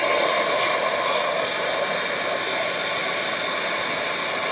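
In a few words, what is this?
gas torch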